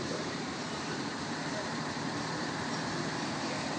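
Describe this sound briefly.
Daihatsu Feroza 4x4's engine working as it crawls over a dirt slope toward and past the camera, growing steadily louder.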